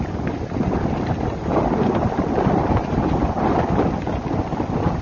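Wind rushing over the microphone of a camera carried on a moving bicycle, a steady low rumble with no break.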